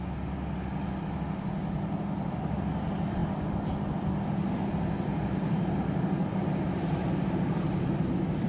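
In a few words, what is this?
truck engine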